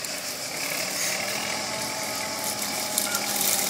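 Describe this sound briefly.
Landini 14500 tractor's engine running steadily under load as it pulls a reversible plough through the soil.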